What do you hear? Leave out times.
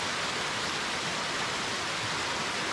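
Waterfall and the rocky creek below it running, a steady, unchanging rush of falling and tumbling water.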